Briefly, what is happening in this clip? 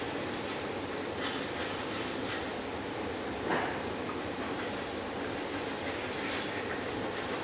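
Steady mechanical hum and hiss of a large workshop's ventilation.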